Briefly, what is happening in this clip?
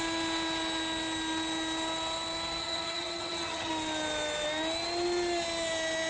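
Electric router with a 3/8-inch rabbeting bit cutting a rabbet in the edge of an oak case: the motor spins up with a rising whine.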